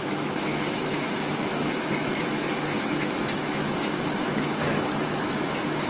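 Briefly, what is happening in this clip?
Cat licking and lapping passion fruit pulp from a halved fruit.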